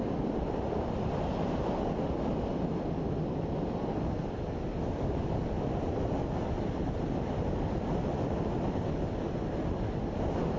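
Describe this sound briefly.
Steady, loud wind rush over the microphone of a motorcycle moving at road speed, mixed with the bike's engine and road noise.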